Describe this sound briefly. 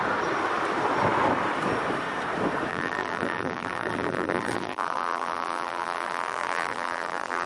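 Firefighting helicopter flying overhead.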